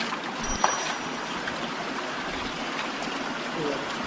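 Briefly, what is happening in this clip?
River water flowing in a steady rush.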